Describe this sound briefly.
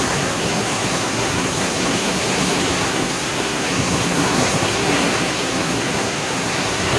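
Sea surf surging and breaking against the foot of a rocky cliff, a continuous wash of water, with wind buffeting the microphone.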